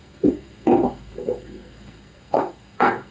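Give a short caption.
A string of about ten light taps and clicks as Bakugan cards and plastic toy balls are picked up and set down on a tabletop.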